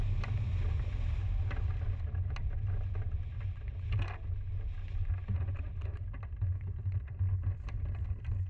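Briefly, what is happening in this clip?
Wind buffeting a hang glider's wing-mounted camera microphone with a heavy rumble during the final approach and landing.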